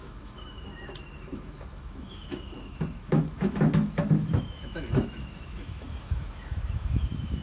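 A bird calls four times, each a short, slightly falling whistle about two seconds apart. Around the middle come a run of sharp clinks and knocks, a spoon against a plate and dishes.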